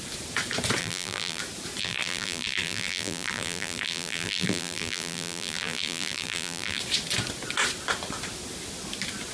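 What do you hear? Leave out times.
A tiny Siamese kitten batting a cork about on a plastic-covered table: many light, irregular clicks and taps of the cork and paws.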